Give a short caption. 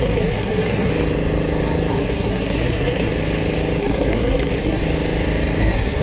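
A motor runs steadily at a constant pitch, a drone of several held tones over a rough noise floor.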